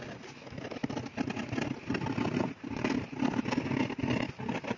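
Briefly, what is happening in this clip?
A blade scraping old bridge glue off the top of a nylon-string classical guitar: rough, scratchy strokes with many small clicks. Under it is a low drone that swells and fades several times.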